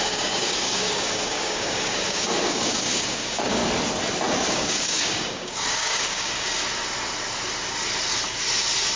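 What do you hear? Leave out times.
1 kW fiber laser cutting machine cutting lettering into steel sheet: a steady hiss of assist gas from the cutting head, dropping out briefly a few times as the head moves between letters.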